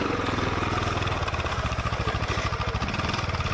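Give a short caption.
Linhai 500cc four-stroke ATV engine running as the quad is ridden along a track, its pitch rising and falling with the throttle.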